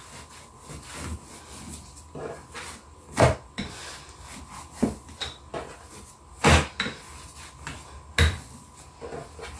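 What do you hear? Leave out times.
Wooden rolling pin rolling out pizza dough on a hard countertop.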